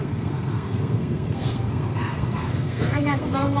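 A steady low rumble of road traffic, with people's voices talking from about three seconds in.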